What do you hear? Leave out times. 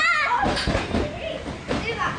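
Children playing: high-pitched young voices shouting and squealing in short outbursts over a continual clatter of knocks and thumps.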